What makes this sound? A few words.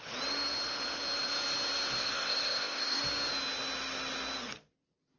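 drill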